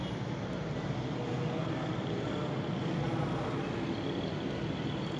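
Steady din of busy city road traffic: cars, motorcycles, auto-rickshaws and trucks passing below. There is a brief click near the end.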